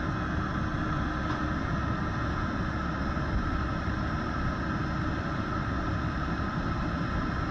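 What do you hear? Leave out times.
Caterpillar C15 diesel engine of a Kenworth T800 boom truck running steadily at idle, driving the hydraulics of the Altec crane as it is operated, with a steady whine over the engine note.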